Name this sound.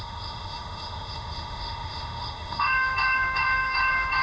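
crossing bell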